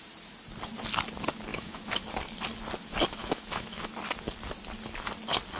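Close-miked chewing of a bite of Spam-and-egg gimbap: a quick, irregular run of soft crunches and clicks, starting about half a second in.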